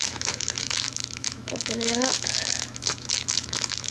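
Crinkly plastic of a small toy blind bag being crumpled and tugged in the hands while it resists opening, with many quick crackles. A short hummed vocal sound comes about two seconds in.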